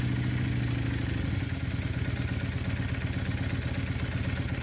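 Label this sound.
motorcycle engine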